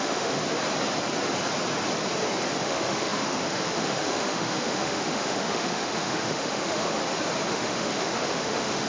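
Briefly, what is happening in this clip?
Iguazu Falls: a great mass of water falling and crashing, a loud, steady rushing noise with no let-up.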